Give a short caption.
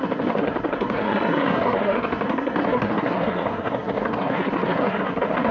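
Sustained automatic machine-gun fire in long rapid bursts, with a few brief lulls.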